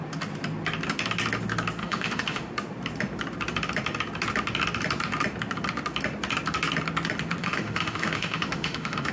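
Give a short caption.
Continuous fast typing on an Akko 3087 mechanical keyboard with stock, unmodified Akko Pink linear switches.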